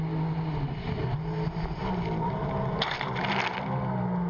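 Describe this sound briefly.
Sea-Doo personal watercraft's engine running hard, its pitch rising and falling as the rider works the throttle.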